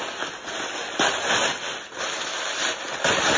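Thin tissue paper crinkling and rustling as a wrapped package is handled and unwrapped, with louder crackles about a second in and again near the end.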